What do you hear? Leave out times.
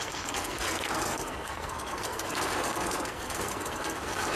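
Small electric motor driving a miniature sand-sifting machine: its bucket elevator and shaking sieve rattle steadily as sand and gravel pour through.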